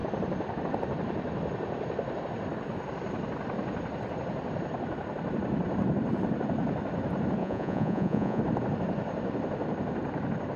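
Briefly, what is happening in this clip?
Boeing CH-47 Chinook tandem-rotor helicopter running close by: a steady rotor beat and engine noise, with a thin high turbine whine above it, as it hovers low and settles onto the ground.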